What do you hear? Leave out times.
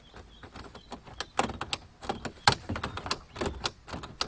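Irregular knocks, clicks and rattles of plastic outfitting parts being handled and adjusted inside a whitewater kayak's plastic hull.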